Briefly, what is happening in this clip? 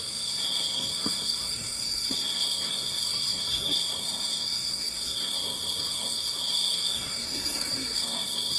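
Insects calling: a steady high drone.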